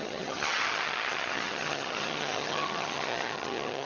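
A short-track race start: a sharp starting-gun crack about half a second in, followed by the steady scraping hiss of several skaters' blades digging into the ice.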